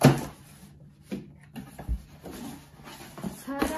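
Scissors cutting through the packing tape on a cardboard shipping box, with a sharp rasp about a quarter second in, followed by clicks, a low knock and rustling as the cardboard flaps are pulled open. Near the end a woman's voice sounds a held, humming note.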